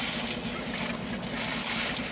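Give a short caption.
Steady low hum inside a car cabin, with faint scattered rustles and small clicks from people eating.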